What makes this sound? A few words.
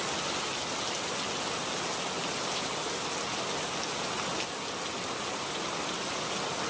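rain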